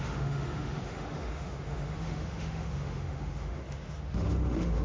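A steady low rumble, with a few sharp clicks near the end as a knife scrapes paste off the rim of a plastic bucket.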